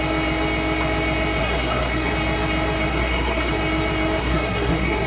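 Rollback tow truck running its winch to pull a car up toward the bed. A steady mechanical drone with a constant whine holds level throughout.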